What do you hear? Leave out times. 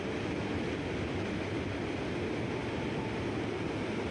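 Fast, swollen river running through rapids: a loud, steady rush of water.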